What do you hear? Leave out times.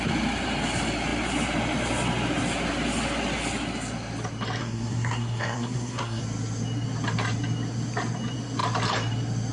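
Komatsu mini excavator's diesel engine running steadily.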